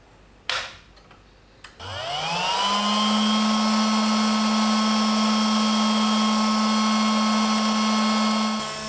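A click as the power amplifier is switched on, a second click about a second later, then its cooling fan spins up with a rising whine and runs steadily. Near the end the fan drops to a slightly lower, quieter pitch.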